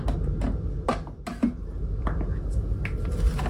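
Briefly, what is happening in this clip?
Nescafé Dolce Gusto capsule coffee machine: a series of clicks and knocks as the cup and capsule are set in place.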